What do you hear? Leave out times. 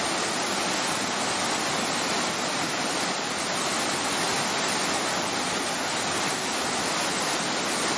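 Stream in high flow rushing over and around rocks in a small cascade: a steady, loud rush of churning whitewater.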